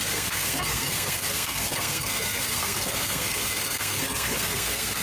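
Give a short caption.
Automatic EE core assembly and taping machine running: a steady hissing noise over a constant low hum, with faint ticks of its mechanisms.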